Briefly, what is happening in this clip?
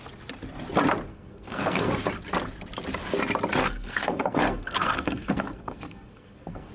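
Split firewood pieces tipped out of a mesh bag onto a wooden deck, knocking and clattering against each other and the boards.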